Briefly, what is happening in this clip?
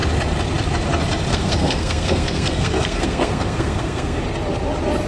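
Diesel trains running through a station: a steady low diesel engine drone.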